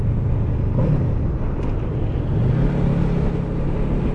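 Honda VFR800F's V4 engine running on the move; its note dips about a second in, then the revs climb past the middle and hold.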